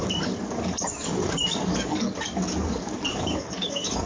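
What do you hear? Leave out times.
A pair of masked finches moving about a wire cage: light fluttering, hopping and small taps and scratches on perches and bars, with short high chirps here and there.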